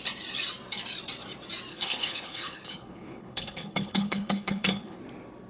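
Wire whisk stirring half-and-half in a stainless steel Instant Pot inner pot, a scratchy swishing with metal scraping for about three and a half seconds. After a short pause comes a run of quick, ringing metallic clinks of whisk against pot.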